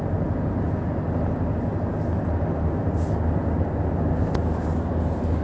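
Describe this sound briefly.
Steady low drone of a car's engine and tyres on the highway, heard from inside the cabin.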